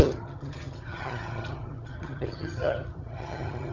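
A person breathing hard and gasping with exertion between burpee reps, with a short voiced gasp near the end. A single sharp thump on the floor comes about a quarter second in.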